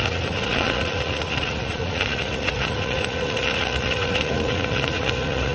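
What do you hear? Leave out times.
Stick-welding (SMAW) arc on a 2.6 mm LB52-18 low-hydrogen electrode at about 100–120 A, crackling steadily as it lays a vertical 3G fill pass.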